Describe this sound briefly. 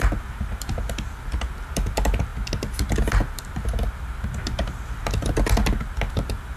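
Typing on a computer keyboard: irregular runs of key clicks with short pauses, a few keystrokes louder than the rest.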